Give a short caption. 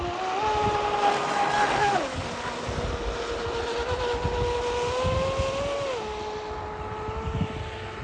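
Pro Boat Blackjack 42 RC catamaran's brushless electric motor whining at speed as it runs across the water.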